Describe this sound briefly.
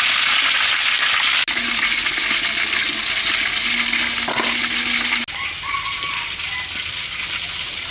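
Snakehead fish deep-frying in a large wok of hot oil.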